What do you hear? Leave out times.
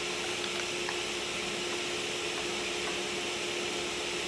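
Table saw with a crosscut blade running steadily while kerfs are cut into plywood.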